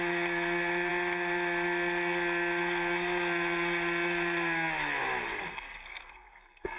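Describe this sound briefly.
Traxxas Spartan RC boat's brushless electric motor whining at high speed over the rush of water on the hull.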